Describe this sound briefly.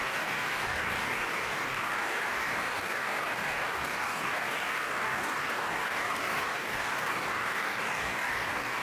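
A large concert-hall audience applauding steadily.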